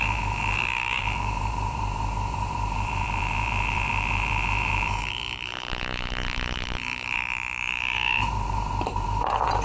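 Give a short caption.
Graver cutting bright-cut engraving into a silver-overlaid copper rivet held in an engraver's block.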